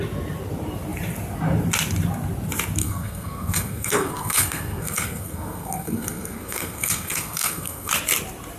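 Sharp plastic clicks of a stickerless 3x3 puzzle cube's layers being turned by hand: a few single turns, then a quick run of about six turns near the end.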